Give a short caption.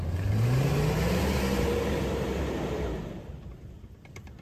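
Jeep Grand Cherokee's 4.0-litre straight-six revving hard as the vehicle drives through mud and snow.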